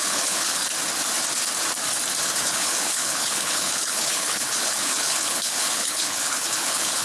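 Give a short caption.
Hailstorm downpour: hail and rain pelting down steadily, a dense hiss of countless small impacts.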